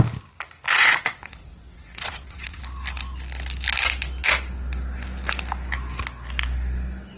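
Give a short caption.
Plastic toy cake slices being pulled apart and pressed back together at their velcro pads: a series of short rasping tears, with sharp plastic clicks and knocks.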